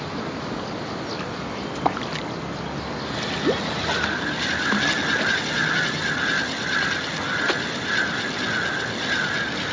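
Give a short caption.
Spinning reel being wound in to retrieve a metal spinner lure.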